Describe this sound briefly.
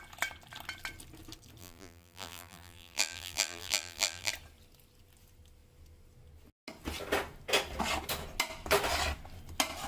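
A metal utensil clinking, knocking and scraping against a metal pot while a crumbly flour and nut mixture is stirred.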